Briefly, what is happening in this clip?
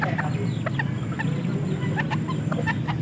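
Serama bantam rooster making soft, short clucks at a few irregular moments, settled in a scrape in the dirt.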